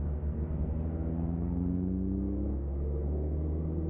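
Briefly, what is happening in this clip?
Motorcycle engine running steadily while under way.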